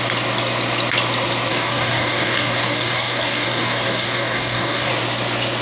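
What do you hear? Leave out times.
Aquarium water circulation: a steady trickle and fizz of moving water over a low, steady pump hum.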